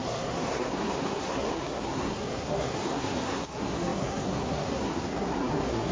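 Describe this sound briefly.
Ocean surf breaking and washing over lava rocks, a steady loud rush of whitewater.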